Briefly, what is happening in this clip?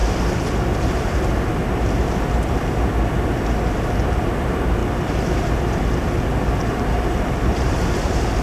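Steady wind on the microphone over a low, constant machinery hum with a faint steady tone, typical of a ship's deck.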